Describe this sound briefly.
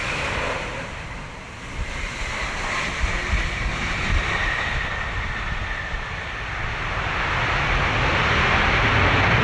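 Airbus A350-900's Rolls-Royce Trent XWB engines during touchdown and landing rollout.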